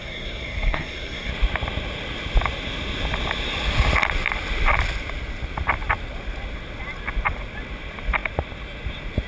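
Surf rushing and sloshing right at the waterline, with short sharp splashes of water against the camera; the loudest splashes come about halfway through.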